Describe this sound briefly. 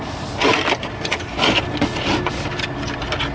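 A tripod stand being taken out of its cardboard box and handled.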